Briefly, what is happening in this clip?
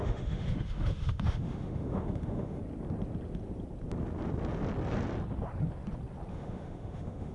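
Strong wind buffeting the microphone of a camera on a kayak at sea, a heavy rumble that swells in gusts, with choppy water splashing against the hull.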